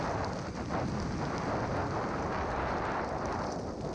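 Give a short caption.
Snowboard running through deep powder: a steady rushing hiss of snow over a low rumble of wind on the camera microphone.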